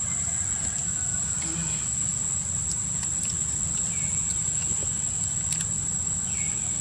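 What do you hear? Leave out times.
Steady high-pitched insect drone, unbroken throughout.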